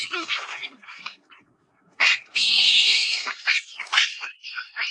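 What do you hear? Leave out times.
Shrill, high-pitched calls from a tufted capuchin monkey.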